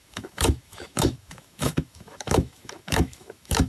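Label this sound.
slime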